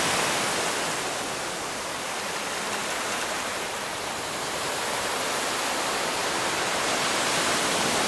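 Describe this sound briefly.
Sea waves surging and washing ashore.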